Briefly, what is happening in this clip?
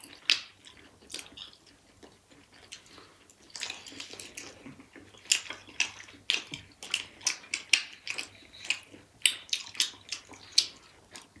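Close-up eating sounds of two people: noodles slurped, meat chewed and lips smacked in quick, irregular wet clicks, with now and then a fork clinking on a plate.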